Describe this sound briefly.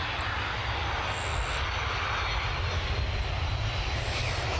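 Boeing 767-300 airliner on final approach, the jet noise of its two turbofan engines growing steadily louder as it comes in low.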